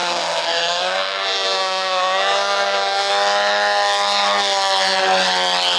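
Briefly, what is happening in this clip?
Aerobatic radio-controlled model airplane's engine and propeller running at high power through low maneuvers and a low pass.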